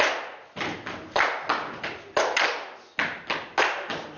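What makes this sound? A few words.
hand clapping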